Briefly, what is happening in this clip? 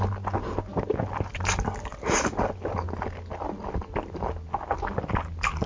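Close-miked wet eating sounds.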